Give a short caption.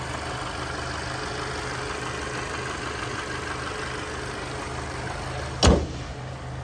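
A 2018 Alfa Romeo Giulia's 2.0-litre turbocharged four-cylinder idling steadily in park.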